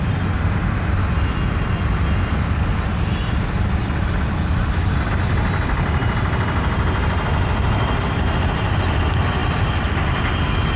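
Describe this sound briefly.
Steady low outdoor background rumble, with no distinct event standing out.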